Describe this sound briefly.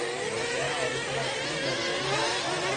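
Several 1/8-scale nitro RC truggy engines revving up and down at once, their high whines overlapping and constantly rising and falling in pitch as the cars accelerate and brake around the track.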